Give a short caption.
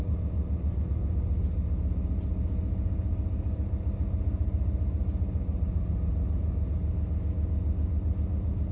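Steady low rumble aboard the tanker Algoma Dartmouth under way in open sea, with the ship's engine and machinery running under wind and water noise.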